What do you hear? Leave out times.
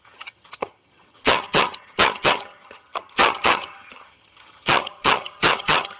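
A shot timer beeps, and a Kimber Custom II 1911 pistol in .45 ACP is fired in quick pairs and strings of shots.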